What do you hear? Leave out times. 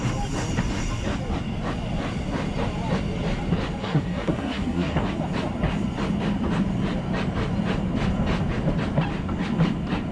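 Replica of Stephenson's Rocket steam locomotive running along the track, heard from its tender: a steady train noise with a quick, even clatter of wheels over the rails.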